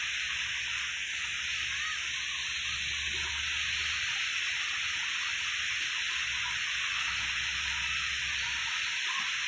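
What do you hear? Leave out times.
Flooded, fast-flowing muddy river rushing steadily.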